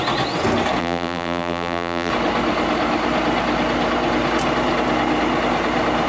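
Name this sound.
bus engine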